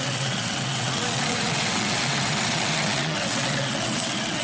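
Several Hemi V8 engines of a multi-engine modified pulling tractor idling together with a steady low hum.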